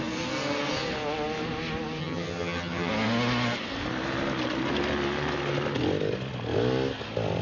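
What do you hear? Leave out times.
Enduro dirt bike engines revving hard, rising and falling in pitch as riders work up a gravel climb.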